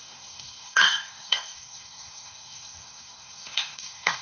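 Oil sizzling in a frying pan as mustard seeds, lentils and dried red chillies are tempered, a steady hiss broken by about four sharp pops of seeds spluttering.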